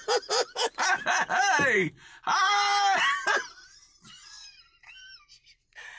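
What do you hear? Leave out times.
A man laughing helplessly: a fast run of short laughing bursts.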